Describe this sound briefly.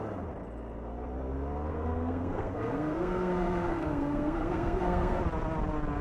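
Rotax Junior Max kart's 125 cc single-cylinder two-stroke engine, loud and close, revving up and down as the kart pulls away.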